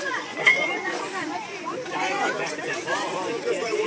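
Several voices of children and adults chattering in the background, with one sharp knock about a quarter of half a second in and a brief high tone shortly after.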